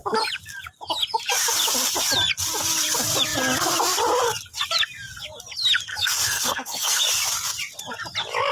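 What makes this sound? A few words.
chicken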